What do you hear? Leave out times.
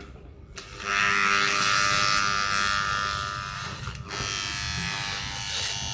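Steel lamination stamping buzzing loudly against the live core of a transformer as it is pushed in; the strong magnetic field makes it vibrate.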